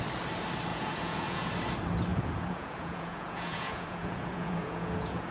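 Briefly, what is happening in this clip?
NJ Transit Multilevel passenger train easing to a stop at a railroad crossing.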